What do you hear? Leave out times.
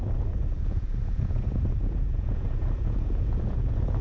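Wind buffeting the microphone of a moving sport motorcycle: a loud, steady low rumble of wind and riding noise, with no clear engine note standing out.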